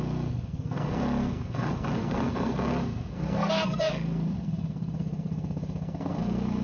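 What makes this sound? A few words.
scooter engine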